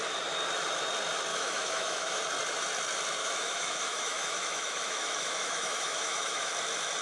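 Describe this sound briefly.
A hair dryer blowing steadily, with a constant whine over its rushing air.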